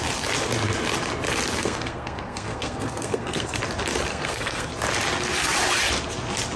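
Packaging being handled and torn open by hand: a run of crinkling and rustling with small clicks, and one louder rip or rustle a little before the end.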